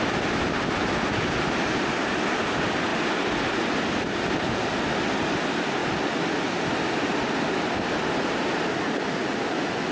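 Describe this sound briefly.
Ocean surf breaking and washing ashore in a steady, even rush of noise.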